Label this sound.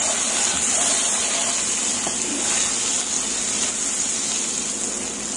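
frying butter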